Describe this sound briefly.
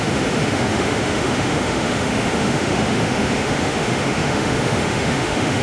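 Mountain stream water rushing and churning over large rock slabs in a small cascade.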